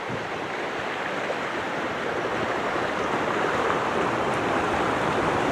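River water rushing in a steady hiss that slowly grows louder, with one brief low thump near the end.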